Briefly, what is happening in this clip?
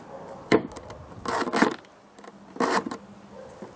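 Round chainsaw file rasping across the steel cutters of a saw chain during hand sharpening.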